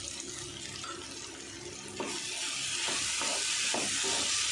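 A spoon stirring and scraping diced potatoes in a pan. A loud, steady hiss sets in about two seconds in, with knocks and scrapes over it.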